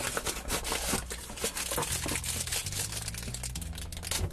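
A small cardboard toy box being torn open, then a crinkly plastic wrapper crackling as it is pulled apart, with a dense run of irregular crackles and rustles.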